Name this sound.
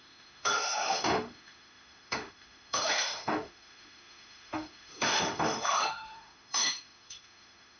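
spatula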